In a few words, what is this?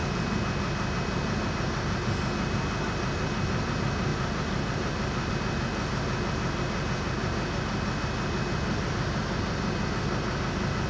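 bus engine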